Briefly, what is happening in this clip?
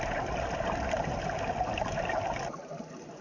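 Muffled underwater noise through a camera housing: a steady hum under a gurgling water wash whose low rumble drops away briefly a few times.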